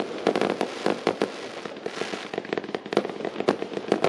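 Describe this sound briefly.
Consumer fireworks cake of 30 mm shots firing in rapid succession.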